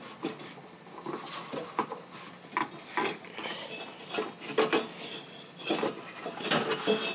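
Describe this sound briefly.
Irregular light clanks, taps and rubbing of a V-belt being worked by hand around the pulleys and belt retention bars under a riding mower deck.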